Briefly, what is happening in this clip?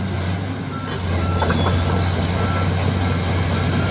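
Tracked excavator's diesel engine running steadily.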